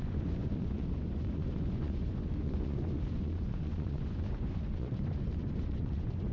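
Wind buffeting the microphone: a loud, steady low rumble with no distinct engine note.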